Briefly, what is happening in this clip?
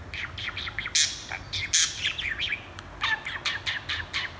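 Budgerigar chattering: a quick, continuous run of short chirps, clicks and warbles.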